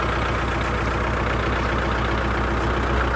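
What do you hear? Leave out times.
Tractor diesel engine running steadily at an even speed.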